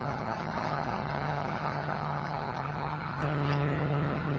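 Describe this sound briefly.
A water truck's hose jet pouring into an above-ground pool with steady splashing, over the low hum of the truck's engine.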